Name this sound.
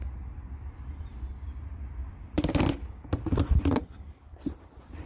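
air filter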